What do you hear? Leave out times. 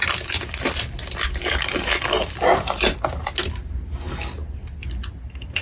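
Clear plastic zip bag crinkling and rustling as a small lock is worked out of it, with light clicks of the lock being handled.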